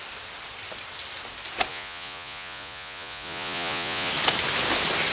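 Steady rain falling, faint at first and growing heavier about three and a half seconds in. There is a single sharp tick about one and a half seconds in.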